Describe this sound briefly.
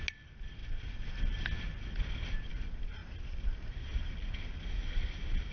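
Skis hissing as they slide over packed snow, with wind buffeting the microphone in an uneven low rumble.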